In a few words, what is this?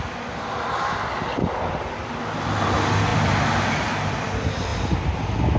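wind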